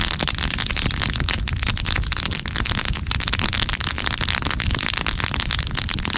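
Open wood fire of stacked logs crackling, with rapid, continuous pops and snaps.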